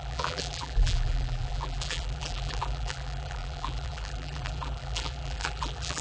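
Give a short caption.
Trading cards being handled and sorted on a table.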